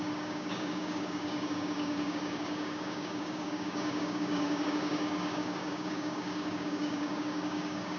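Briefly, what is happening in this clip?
Large lathe running steadily while facing a big metal flange: a constant machine hum with two held low tones over an even hiss, unchanging throughout.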